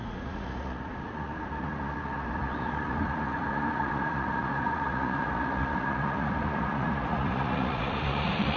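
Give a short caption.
Triumph Daytona 675's three-cylinder engine running under way, heard from the onboard microphone.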